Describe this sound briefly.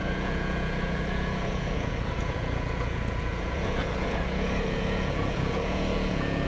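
Honda CRF300L's single-cylinder four-stroke engine running on the move over a steady low rumble.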